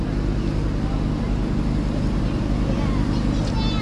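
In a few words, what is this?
engine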